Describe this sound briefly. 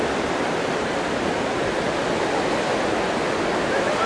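Wind-driven surf breaking and washing up on a sandy beach shore, a steady, even rush of waves.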